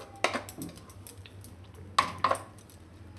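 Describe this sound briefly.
A spatula scraping and stirring round a steel kadai, in irregular strokes, as a thick cashew and milk-powder mixture is cooked down until it dries into a dough.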